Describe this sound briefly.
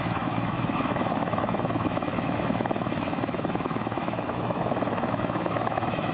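Sikorsky S-64 Skycrane (Erickson Air-Crane) heavy-lift helicopter hovering low, its turbines and main rotor running steadily while it draws water up its snorkel hose to fill its firefighting tank. Rotor downwash blasts spray off the water.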